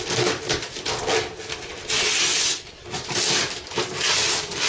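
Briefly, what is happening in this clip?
Christmas wrapping paper being torn and crinkled off a present in a run of irregular rips.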